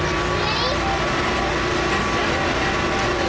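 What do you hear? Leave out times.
Steady rumble and hum of a moving passenger train car heard from inside the coach, with faint passenger voices in the background.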